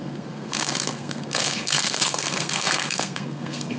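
Clear plastic packaging around a squishy toy crinkling as it is handled, in irregular crackly bursts from about a second in until shortly before the end.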